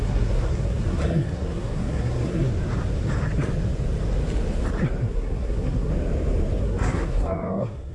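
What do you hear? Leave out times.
Steady, loud low rumble of wind buffeting a body-worn camera's microphone, with a few light clicks from handling the spinning rod and lure.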